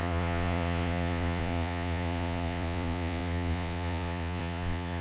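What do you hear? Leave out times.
Southeastern Class 375 Electrostar electric multiple unit moving slowly past along the platform: a steady low hum with a faint electric whine that glides slightly in pitch.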